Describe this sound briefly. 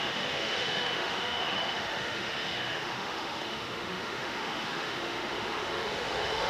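Boeing 777-200ER's twin turbofan engines running at low taxi power as the airliner rolls slowly after landing.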